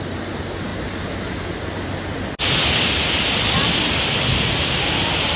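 Steady rush of a mountain stream and waterfalls. About two and a half seconds in it cuts abruptly to a louder, hissier rush of water close by.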